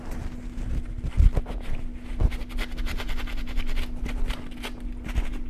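Quick, irregular rubbing and scrubbing strokes as dried, cracked thermal compound is wiped off MacBook cooling parts with a cloth, over a steady low hum.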